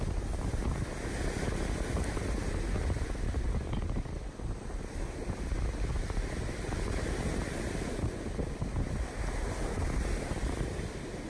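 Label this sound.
wind and surf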